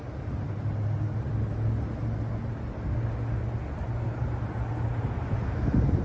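A steady low engine hum that sets in about half a second in, over wind rumbling on the microphone. Near the end there is a louder gust of wind buffeting.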